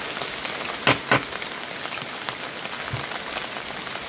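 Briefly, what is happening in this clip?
Steady rain falling, with a handful of sharp knocks and taps scattered through it.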